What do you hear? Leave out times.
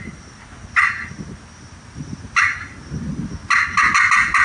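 Turkey pot call with a glass playing surface in an ambrosia maple pot, worked with a striker. It gives a few sharp single clucks.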